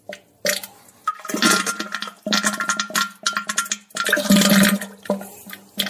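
Rushing, flush-like water noise in a string of short, choppy bursts over a steady low hum.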